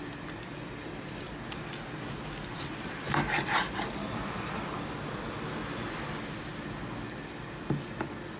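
Metal kitchen tongs knocking and tapping on a wooden cutting board while a cooked rack of ribs is turned: one sharp clack about three seconds in followed by a few lighter taps, and two more taps near the end.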